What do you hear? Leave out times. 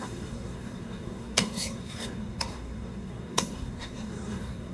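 A metal ladle clinking and scraping against a metal pan and a ceramic bowl as stew is served out.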